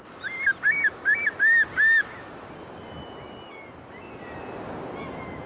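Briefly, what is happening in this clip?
Far Eastern curlew calling.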